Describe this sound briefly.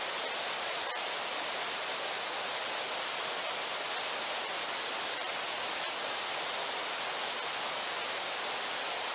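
Steady rush of the Brooks River's fast water at the falls, an even hiss that never changes.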